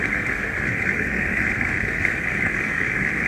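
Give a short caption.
Steady wind rush and road noise on the microphone of a BMW adventure motorcycle riding at a constant speed, with the engine running low underneath. The sound stays even, with no gear changes or revving.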